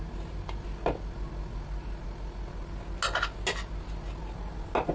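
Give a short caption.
Metal spoon clinking lightly against glass as cake crumbs are scooped and sprinkled: about five short clinks.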